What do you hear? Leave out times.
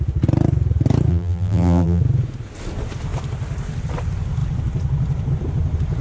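ATV engine running under throttle as the quad wades through a muddy creek.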